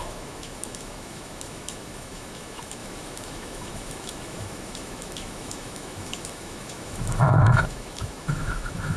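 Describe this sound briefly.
Wooden band speargun fired underwater.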